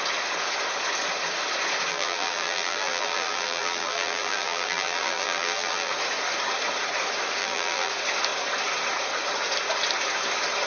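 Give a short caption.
Aquarium filter running: a steady rush of moving water that stays even throughout.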